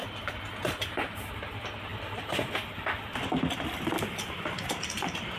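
Cardboard box being unpacked by hand: flaps pulled open and cardboard handled, with a handful of scattered sharp clicks and knocks.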